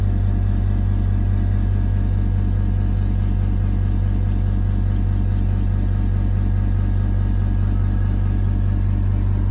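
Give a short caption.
Steady electric machine hum with a strong low drone, running evenly without change.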